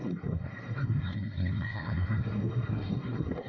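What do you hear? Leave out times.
Komatsu crawler bulldozer's diesel engine running steadily under load as the machine pushes and levels loose soil.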